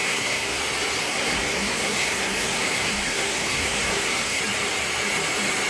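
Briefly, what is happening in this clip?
Large-format FDM 3D printer (Elegoo OrangeStorm Giga) running mid-print: a steady whoosh from its toolhead cooling fans, with faint motor tones from the moving toolhead.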